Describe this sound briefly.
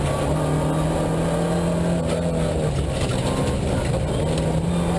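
Nissan Micra K11 rally car's engine heard from inside the cabin, revving hard through the gears on a gravel stage.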